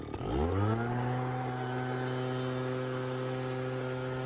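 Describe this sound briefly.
Echo PB-9010T backpack leaf blower's two-stroke engine idling roughly.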